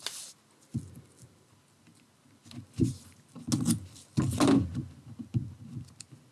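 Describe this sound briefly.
Card and paper being handled, with the crackling rip of backing being peeled off strips of double-sided tape and small knocks as the card is pressed down.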